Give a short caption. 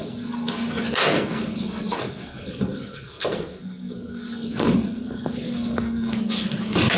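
Rattan swords striking a shield and armour in an armoured combat bout.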